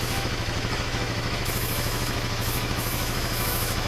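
A Yamaha off-road engine idling steadily, a low, even, rapid putter that stays the same throughout.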